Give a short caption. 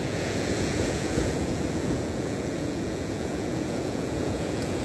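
Ocean surf breaking on a sandy beach.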